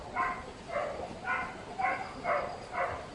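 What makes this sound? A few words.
dog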